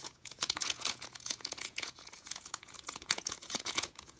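Crinkling foil wrapper of a trading card pack being handled and opened: a run of irregular crackles, with the sharpest a little past three seconds in.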